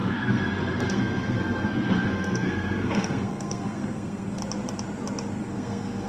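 Computer mouse clicking: about ten short, sharp clicks at irregular intervals, several in quick succession past the middle, over steady low background noise. A faint high held tone sounds through the first half.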